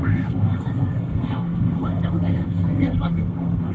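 Steady engine hum and road noise heard inside the cabin of a moving bus, with voices talking in the background.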